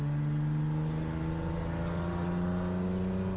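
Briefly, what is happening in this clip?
Infiniti G35's engine heard from inside the cabin, accelerating hard with rising pitch.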